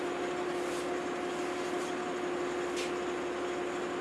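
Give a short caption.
Steady hum of a research vessel's machinery with a fixed low tone over a background rush.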